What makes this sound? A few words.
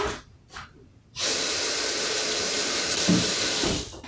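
faucet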